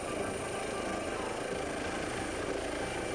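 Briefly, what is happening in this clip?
Air ambulance helicopter of the Eurocopter EC135 type lifting off and climbing: steady rotor and engine noise with a constant high-pitched whine.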